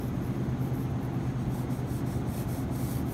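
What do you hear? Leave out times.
Pencil sketching lightly on thick watercolor paper: faint scratchy strokes that come and go, over a steady low hum.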